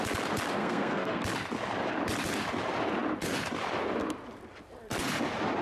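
Several hunters' shotguns firing a rapid, overlapping volley, the reports echoing into one another for about four seconds, then one more shot about five seconds in.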